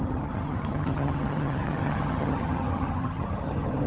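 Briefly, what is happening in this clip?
Downtown street traffic heard from a moving bicycle, over a steady low rumble.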